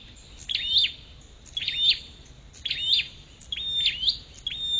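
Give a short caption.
Scarlet-backed flowerpecker calling: a steady, unbroken run of sharp, high chip notes in quick short groups, repeating over and over.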